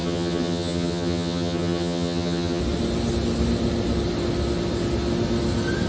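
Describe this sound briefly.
Hydraulic metal scrap baler running: a steady mechanical drone from its motor and hydraulic pump, with a steady hum and no sharp impacts.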